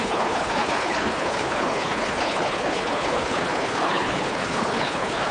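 A steady, even rushing noise, with a few faint, short high calls that slide in pitch.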